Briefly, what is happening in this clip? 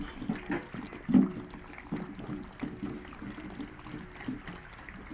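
A litter of brindle puppies eating from one metal bowl together, lapping and slurping wet food with busy irregular smacks and small clicks.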